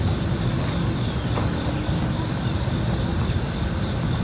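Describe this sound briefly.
Outdoor insect chorus.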